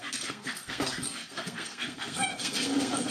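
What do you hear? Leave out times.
Dog whining and yipping in short calls while its paws beat a quick run of knocks on a dog treadmill.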